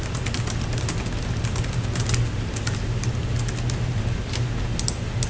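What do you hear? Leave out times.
Typing on a laptop keyboard: quick, irregular key clicks, over a steady low room hum.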